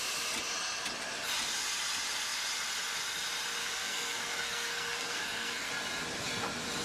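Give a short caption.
Steam locomotive No. 29 hissing steam, a steady hiss with a few faint ringing tones.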